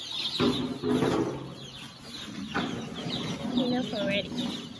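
A flock of day-old broiler chicks peeping, many short high chirps overlapping without pause, with a few knocks among them.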